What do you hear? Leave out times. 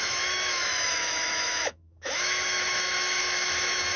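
Cordless drill drilling out a rivet in a metal door hinge: first a string of short trigger pulses.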